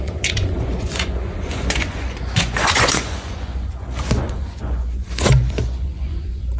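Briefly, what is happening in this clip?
Hands handling parts on the valve cover of a used Mitsubishi 4G92 engine: scattered clicks, scrapes and cloth rustling over a low hum.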